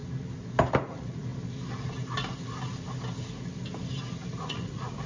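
Onions and garlic sizzling in olive oil in a nonstick pot, stirred with a wooden spoon in short scraping strokes from about one and a half seconds in. Two sharp knocks come about half a second in, over a steady low hum.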